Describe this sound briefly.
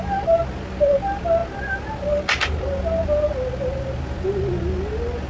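A faint tune wavers up and down in the background over a steady low hum.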